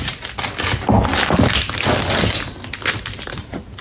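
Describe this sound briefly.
Plastic shrink-wrap on manga volumes crinkling, with small knocks and scrapes as the books are pushed onto a shelf against other books.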